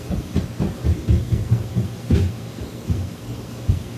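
Dull, irregular low thumps, several a second and loudest about two seconds in, over a steady low hum.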